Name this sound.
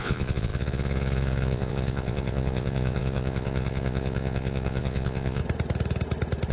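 lawn mower engine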